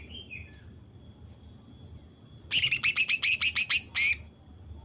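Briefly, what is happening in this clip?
Female greater green leafbird (cucak ijo) singing in loud, very rapid machine-gun-like bursts.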